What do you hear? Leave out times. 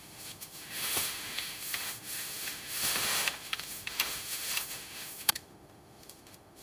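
Stiff tent fabric rustling and crinkling as long tent poles are slid through it and the tent is hauled up, with a few sharp clicks and knocks from the poles.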